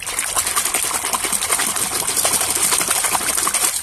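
A hand swishing and scrubbing a plastic toy truck in a bucket of water, making rapid splashing and sloshing that starts suddenly and stops just before the end.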